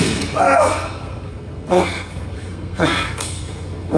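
A man breathing hard after a heavy strongman carry, with loud gasping breaths about once a second. A single thud comes right at the start.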